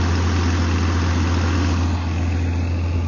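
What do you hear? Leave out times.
Case IH 5230 tractor's diesel engine running steadily, heard from the open operator's seat.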